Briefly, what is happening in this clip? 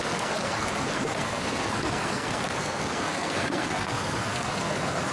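Steady soft rush of river water by the boat's hull, an even hiss with no distinct splashes.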